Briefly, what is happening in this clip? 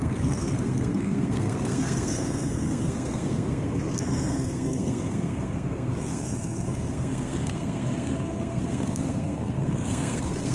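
Steady wind and lapping river water over a low, even rumble from a distant diesel freight train.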